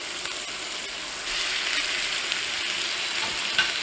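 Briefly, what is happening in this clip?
Strip steaks sizzling in hot clarified butter in a cast iron skillet.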